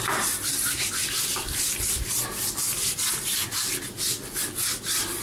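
A hand rubbing coarse salt and paprika into a raw pork loin on a wooden cutting board, in quick, gritty back-and-forth strokes, about three or four a second.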